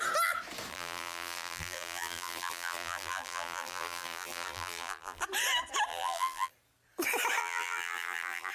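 People laughing in high-pitched giggles and chuckles, broken by a short silence about six and a half seconds in.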